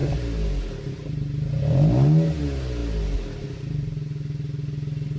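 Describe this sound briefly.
Car engine heard through an aftermarket muffler's dual oval tailpipes, with no silencer insert fitted.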